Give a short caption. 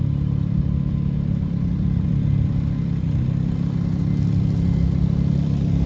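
Vehicle engine idling steadily.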